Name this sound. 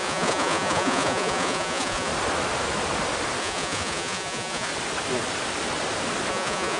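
sea waves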